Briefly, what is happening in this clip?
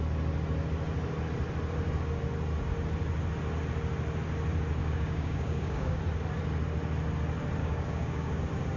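Steady low rumble of a moving road vehicle, engine and road noise together.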